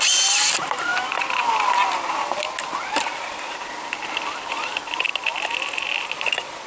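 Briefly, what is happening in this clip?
Cordless drill run in several short bursts, drilling holes and driving the mounting screws, with clicks and knocks of handling between the bursts.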